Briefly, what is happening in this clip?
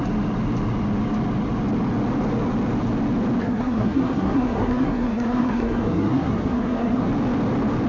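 Seoul Subway Line 5 5000-series train with ABB GTO inverter drive, heard from inside the car while running at speed: a steady, loud rumble of wheels and running gear.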